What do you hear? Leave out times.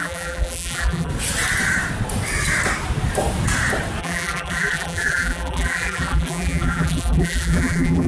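Crows cawing over and over, a long run of short calls.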